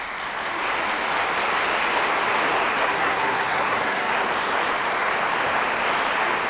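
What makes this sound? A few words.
audience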